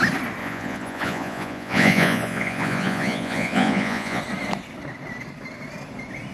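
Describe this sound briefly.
Traxxas X-Maxx 8S electric RC monster trucks driving over snow and slush: brushless motors and drivetrains whining up and down with the throttle, along with tires churning the snow.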